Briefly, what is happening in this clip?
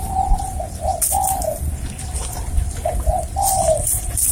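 Spotted dove cooing in two phrases of low coo notes.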